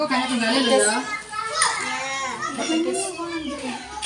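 Children's voices chattering and calling out as they play, with talk from other people mixed in.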